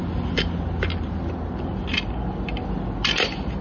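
Light clicks and knocks from an engine distributor being handled and seated in the block, its plastic cap and spark plug wires knocking together, with a sharper double click near the end. A low steady hum sits underneath.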